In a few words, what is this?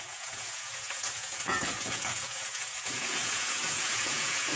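frying food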